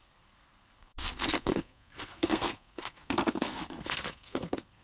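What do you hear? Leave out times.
Packaging being torn open and crinkled by hand in a long run of irregular rips and rustles.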